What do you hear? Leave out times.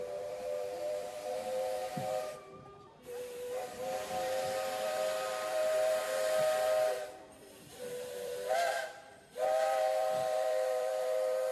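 Steam locomotive's chime whistle, Jeddo Coal Co. 85's, blowing several tones at once over a hiss of steam. It sounds four blasts, long, long, short, long: the standard signal for approaching a road crossing.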